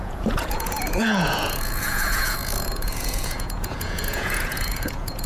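Spinning fishing reel being cranked against a hooked fish, with runs of rapid clicks. A short grunt from the angler falls in pitch about a second in.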